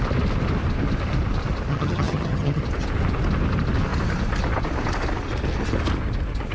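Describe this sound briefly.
Downhill mountain bike ridden fast over rough, rocky trail: heavy wind rumble on the action camera's microphone, with constant rattling and clacking of the bike and tyres over rocks.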